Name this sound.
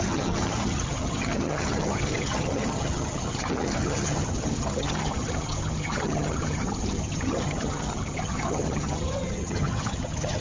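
kayak paddle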